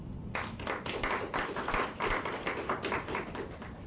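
Audience applauding: many separate hand claps that start about half a second in and die away near the end.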